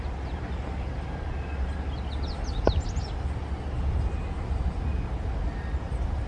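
Low, steady rumble of a diesel locomotive approaching slowly at the head of a loaded freight train. About two and a half seconds in, a quick run of high bird chirps and a single sharp click.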